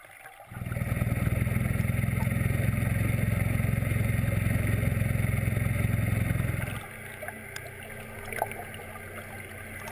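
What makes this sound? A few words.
boat motor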